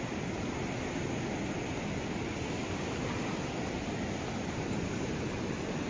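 A wide, fast-flowing river rushing past: a steady, unbroken noise of moving water.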